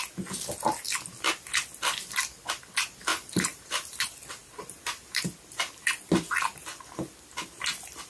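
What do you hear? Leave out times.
Close-miked chewing of hand-eaten rice and dal with fried okra and potato fry.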